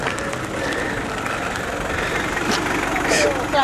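A Mitsubishi four-by-four rolling slowly along a lane and pulling up, its engine running steadily at low revs. A voice starts near the end.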